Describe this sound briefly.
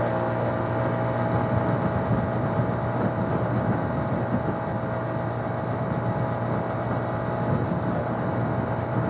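Small motorcycle's engine running while riding at a steady cruise, with a constant rush of wind and road noise.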